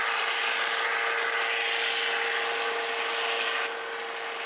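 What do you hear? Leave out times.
Airbus (Eurocopter) EC135 helicopter climbing away after take-off.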